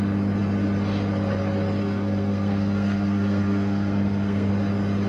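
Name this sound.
hum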